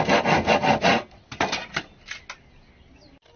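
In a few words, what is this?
hand saw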